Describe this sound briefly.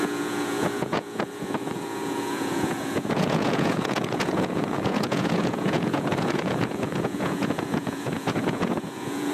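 Motorboat engine running at speed with the wake rushing past and wind on the microphone.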